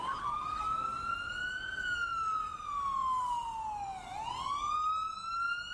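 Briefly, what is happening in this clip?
Emergency vehicle siren wailing over street noise. It rises slowly, falls.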